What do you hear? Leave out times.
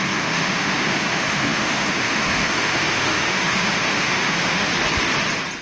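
Mountain creek rushing over rocky ledges and small cascades close to the microphone.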